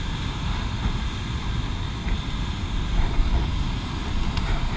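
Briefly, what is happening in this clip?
Steady rush of a whitewater cascade tumbling over rock, with wind rumbling on the microphone.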